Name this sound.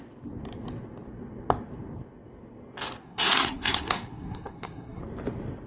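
LEGO bricks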